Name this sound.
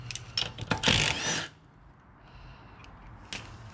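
impact wrench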